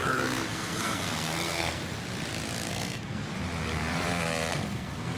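Several pit bikes racing on a dirt track, their small engines revving up and down as the riders work the throttle through the turns and jumps.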